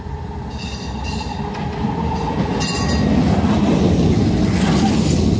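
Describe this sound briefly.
A Croydon Tramlink tram passing close by on the tracks.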